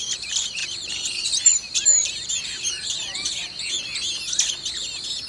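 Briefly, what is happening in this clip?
A brood of blackbird nestlings begging to be fed: a dense, continuous chorus of rapid, high-pitched chirps.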